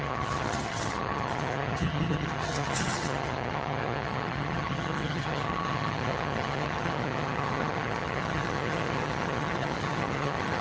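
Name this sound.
traffic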